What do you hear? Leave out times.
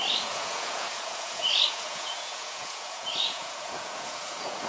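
Common chaffinch calling.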